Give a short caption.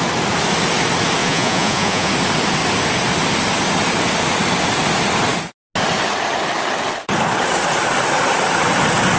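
Selkefall, a small waterfall cascading over stepped rock ledges into a pool: a steady rush of falling water.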